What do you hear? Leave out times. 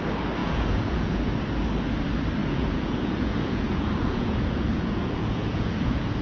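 City street traffic: a steady low rumble of cars passing on the road.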